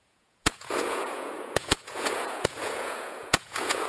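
Shotgun shots at pigeons: about five sharp bangs in quick succession, the first the loudest, with a loud rushing noise between them.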